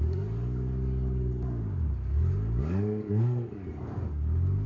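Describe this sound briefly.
Toyota 1JZ-GTE twin-turbo straight-six in a BMW E46, heard from inside the cabin while driving, its revs rising and falling again and again.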